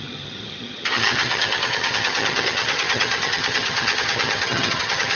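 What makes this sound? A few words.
engine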